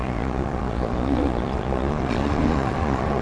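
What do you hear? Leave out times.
Diesel engine of a TEP70 passenger locomotive running as the locomotive moves slowly along the track: a steady low drone.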